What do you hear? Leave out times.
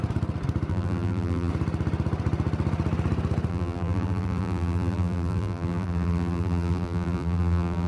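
1970 Sears SS14 garden tractor engine running steadily.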